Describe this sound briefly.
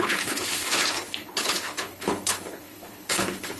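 Unpacking by hand.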